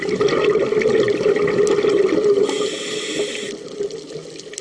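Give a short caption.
Scuba diver breathing through a regulator underwater.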